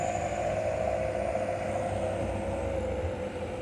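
Trucks driving uphill, heard from the open cargo bed of one of them: steady engine and road noise with a held whine that drops slightly in pitch after about two seconds.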